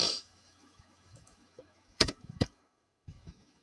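Two sharp clicks about half a second apart, a little over two seconds in, from computer input while text is pasted into a document, after a short breathy hiss at the very start.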